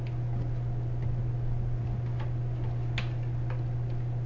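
Scattered small plastic clicks and taps as RO tubing is handled and worked into a push-in T fitting, a handful over several seconds, the sharpest about two and a half seconds in and another near the end, over a steady low hum.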